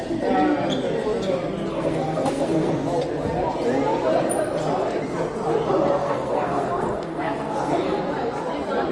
Soundscapes > Urban
Cinema full of teenagers
Just a buncha yapping in a big room
yapping, talking, ambience, loud, voices, room, people, theater, yap, cinema